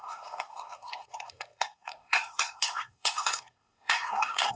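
Metal spoon stirring a thick mayonnaise and chili garlic paste mix in a bowl, knocking and scraping against the bowl in a string of irregular clicks, with a brief scrape near the end.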